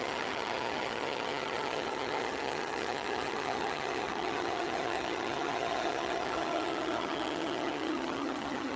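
Berlin S-Bahn electric train at a platform: a steady rumble with an electric whine that falls slowly in pitch.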